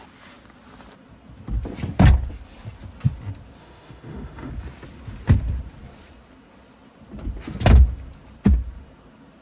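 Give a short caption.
Gear being handled in an SUV's cargo area.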